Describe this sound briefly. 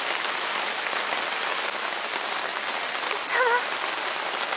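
Heavy rain falling steadily on a camping tarp and the ground around it, a dense, even hiss of drops.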